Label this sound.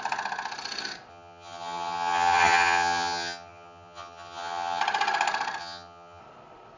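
wood lathe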